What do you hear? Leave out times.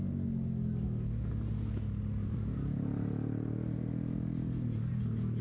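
Motorcycle engine heard from on board, running at low speed with its pitch rising and falling a few times as the throttle opens and closes.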